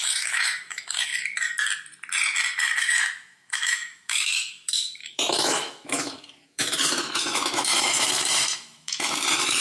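Seashells clattering and rattling against one another as they are handled, in a run of bursts with short pauses; the fullest and loudest stretches come just after the middle and again from about six and a half to eight and a half seconds in.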